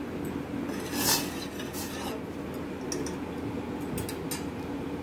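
Steel spoon stirring milk tea in a stainless-steel saucepan: a swishing scrape about a second in, then a few light clinks of the spoon against the pan, over a steady low hum.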